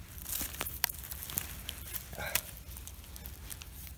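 Pine needles, moss and twigs on the forest floor rustling, with scattered small crackles and snaps, as a hand digs out a yellow knight mushroom and cuts it free with a knife.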